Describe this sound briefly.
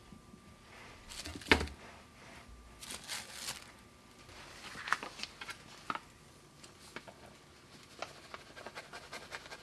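Kitchen preparation sounds. First a knife chops chocolate, with sharp knocks of the blade on a plastic-wrapped board.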